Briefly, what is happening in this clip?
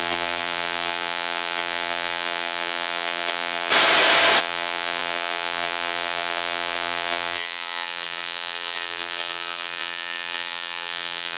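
A table saw running as it rips a sheet of quarter-inch birch plywood.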